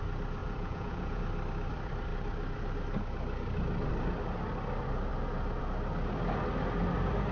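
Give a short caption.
Small tractor's engine running with a flail mulcher attached, a steady mechanical drone.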